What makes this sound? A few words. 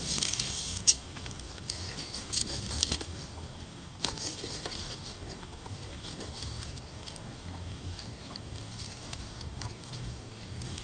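fish handling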